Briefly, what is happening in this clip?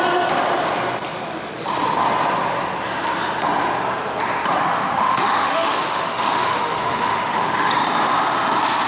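Indoor handball rally: the small rubber ball is struck by hand and smacks against the wall and floor again and again, with sneakers squeaking on the court between hits, all echoing in a large hall.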